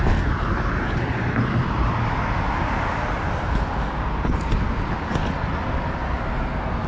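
Steady rush of road traffic noise with a low rumble; one sharp knock about four and a half seconds in.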